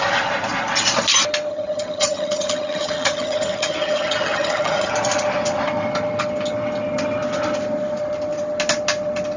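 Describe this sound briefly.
A double-pane window sash being taken apart by hand: scattered clicks and knocks of the frame rails and glass being handled.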